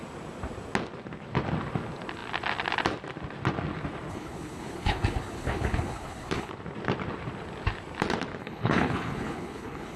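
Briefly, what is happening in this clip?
Aerial firework shells bursting: about a dozen sharp bangs at uneven intervals, with stretches of hiss between some of them.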